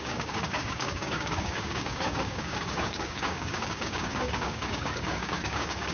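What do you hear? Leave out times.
Steady rain pattering on tree leaves: a dense, unbroken spatter of countless small drop hits.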